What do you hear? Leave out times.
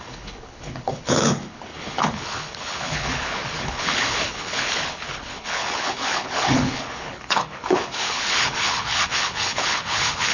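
A hand scraper dragged in separate strokes across wooden flooring, scraping off wet wax stripper and the old wax it has loosened.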